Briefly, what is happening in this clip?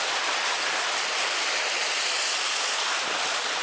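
Steady wash of sea waves breaking against the concrete tetrapods of a breakwater, with wind on the microphone.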